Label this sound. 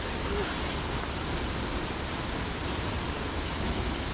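waterfall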